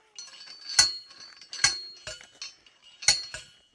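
Steel post driver striking a steel T-post: sharp, ringing metal-on-metal clanks, three loud strikes with a couple of lighter ones between.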